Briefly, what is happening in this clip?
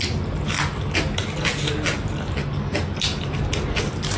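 Close-miked eating sounds: chewing and wet mouth noises with many small clicks and crackles as fingers pick through rice and food on the plate, over a steady low hum.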